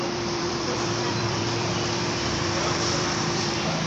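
Steady background noise with a constant hum throughout.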